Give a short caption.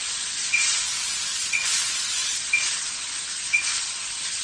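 Two wire drum brushes swept in continuous circles on a practice pad, a steady hiss that swells slightly with each stroke.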